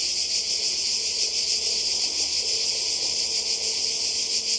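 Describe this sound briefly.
Chorus of cicadas: a steady, high-pitched buzz without a break.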